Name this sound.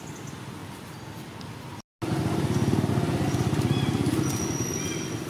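engine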